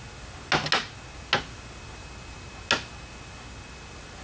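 Sharp, irregular clicks or taps: a faint one at the start, two close together about three-quarters of a second in, another about half a second later and a last one near three seconds in. A faint steady high whine runs underneath.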